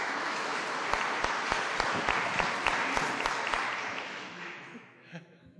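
Audience applauding, with a few sharp nearby claps standing out, dying away about four and a half seconds in.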